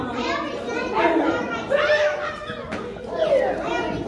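Children playing: several young children's voices chattering and calling out over one another.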